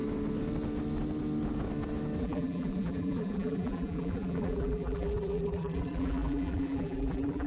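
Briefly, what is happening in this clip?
Kawasaki 750 two-stroke jet-drive engine running steadily at speed, pushing a jon boat, with water rushing along the hull.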